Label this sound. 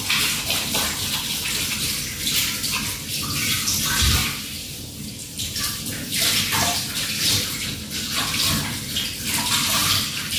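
water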